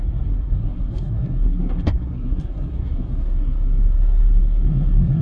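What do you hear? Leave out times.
Car driving in expressway traffic, heard from inside the car.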